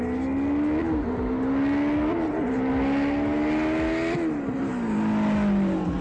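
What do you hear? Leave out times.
Two turbocharged four-cylinder race cars, a Mitsubishi Lancer Evolution X and an all-wheel-drive Honda Civic, accelerating flat out through the gears: the engine note climbs and drops back at each upshift.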